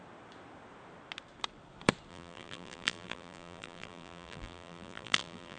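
Wood campfire of charred logs and glowing coals crackling, with irregular sharp pops over a faint steady hiss; the loudest pop comes about two seconds in.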